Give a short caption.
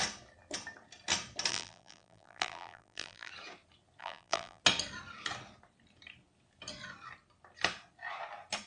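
A steel ladle knocking and scraping against an aluminium pressure cooker pot as turnip chunks are stirred into mutton gravy.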